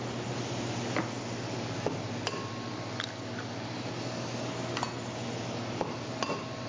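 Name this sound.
frying pan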